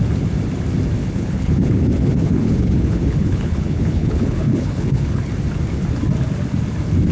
Soundscapes > Urban
14th September 2025 thunderstorm. Two thunders and rain. Recorded by SONY ICD-UX 512 stereo dictaphone.
field-recording, rain, storm, thunder, thunderstorm